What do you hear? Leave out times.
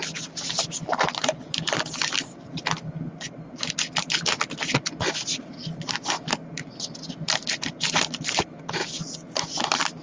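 Foil-wrapped trading card packs crinkling and clicking as they are handled and stacked on a tabletop, a quick, irregular run of crackles and light taps.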